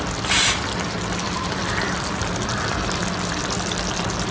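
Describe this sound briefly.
Bombay duck masala simmering in a pan on the stove: a steady liquid hiss.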